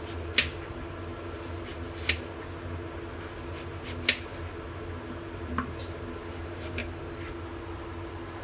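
Kitchen knife slicing through raw peeled potatoes and striking the cutting board: three sharp taps about two seconds apart, then a couple of fainter ones, over a steady low hum.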